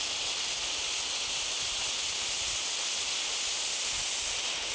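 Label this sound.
firework fountain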